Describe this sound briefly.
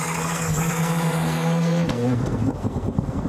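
Rally cars at full speed, among them a Ford Fiesta and a Škoda Fabia, their engines revving hard. The pitch climbs and drops again and again through gear changes and lifts.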